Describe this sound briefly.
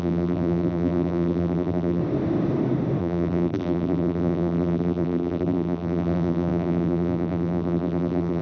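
Steady airliner cabin noise: a continuous rumble of jet engines and airflow heard from inside the plane, with a few faint ticks.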